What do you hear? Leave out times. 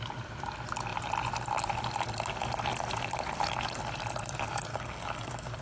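Single-serve pod coffee maker brewing: a few sharp clicks.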